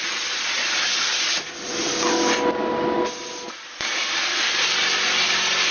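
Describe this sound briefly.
Plasma cutter cutting steel plate: a loud, steady hiss of the air-plasma arc that breaks off briefly a few times between cuts.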